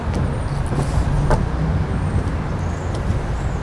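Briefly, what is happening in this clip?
Steady low rumble of road traffic, with a few faint light clicks and knocks.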